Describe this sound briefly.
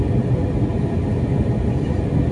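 Airliner cabin noise in flight: the steady low roar of the jet engines and airflow heard from a window seat, with a few faint steady hum tones above it.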